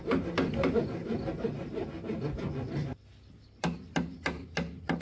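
Knife blade cutting into a green bamboo pole, carving out a notch. First comes a dense run of scraping and shaving strokes, then after a short pause a series of sharp chops into the wood, about three a second.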